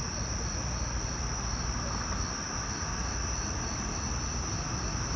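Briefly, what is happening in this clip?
Insects chorusing: a steady high-pitched trill with a row of regular chirps just below it, over a low background rumble.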